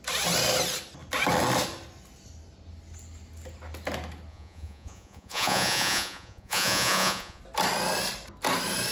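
Cordless drill-driver backing out the screws of a lawnmower's plastic top cover, in short runs of motor whine. Two runs come near the start; after a quieter gap, four more follow in quick succession from about five and a half seconds in.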